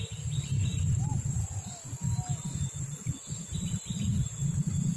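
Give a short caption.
Outdoor ambience with no speech: a steady high insect buzz, repeated runs of quick chirps and a few short bird calls, over an uneven low rumble.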